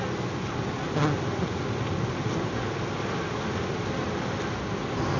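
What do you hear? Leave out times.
Steady buzzing of a honey bee colony crowding and flying about the entrance to its nest in a tree hollow, many bees close to the microphone.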